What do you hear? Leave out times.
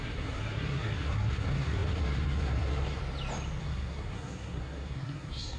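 Outdoor ambience.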